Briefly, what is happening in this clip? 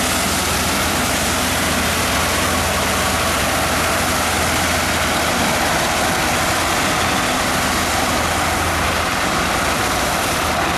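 Street sweeper truck working along the curb: its engine runs steadily under a continuous rush from the rotating sweeper brooms on the road.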